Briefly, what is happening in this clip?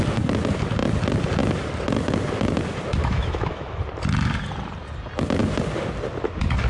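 Aerial fireworks going off.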